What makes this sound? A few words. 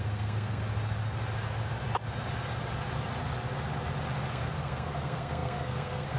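freight train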